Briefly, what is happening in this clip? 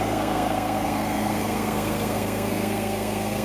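Engine on the water cart running steadily at one even speed, a constant hum with no change in pitch.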